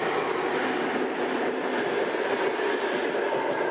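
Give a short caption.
M62 diesel locomotive's two-stroke V12 engine growing louder as it approaches and passes hauling passenger coaches, with the clatter of wheels on the rails.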